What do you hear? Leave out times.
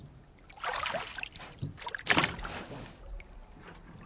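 A small aluminium rowboat being rowed, with oar strokes splashing and sharp, irregular knocks of the oars against the oarlocks and metal hull.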